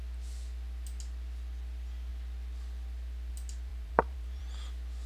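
A few faint mouse clicks, then one loud sharp click about four seconds in as a move is made on an online chess board, the site's piece-move sound, over a steady low electrical hum.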